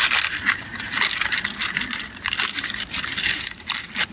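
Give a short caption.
Scissors cutting through thin tissue paper, the tissue crinkling and rustling as it is snipped and lifted away, in spells of quick crackly snips with short pauses.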